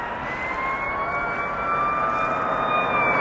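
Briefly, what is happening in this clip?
Fire apparatus siren wailing as the engine and truck approach, its pitch slowly rising and falling.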